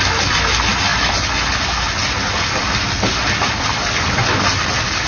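A garden hose jet splashing steadily into a plastic kiddie pool, stirred up by a German shepherd puppy splashing in it.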